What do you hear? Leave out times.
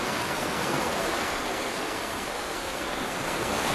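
Gentle sea waves washing against a rocky shore.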